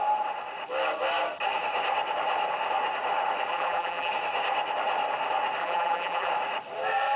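Recorded steam locomotive sounds from a talking wall clock's small speaker. A steam whistle fades out about a second in, then comes a steady noisy rush and rattle of the running engine, and the steam whistle blows again near the end.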